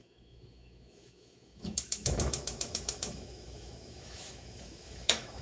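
Gas stove's electric igniter clicking rapidly for over a second, then the burner lighting and running with a steady hiss of flame; a couple of sharp knocks near the end.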